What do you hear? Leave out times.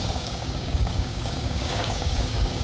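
Breaded chicken nuggets sizzling and crackling in hot oil as they are dropped in to deep-fry. The sizzle is steady.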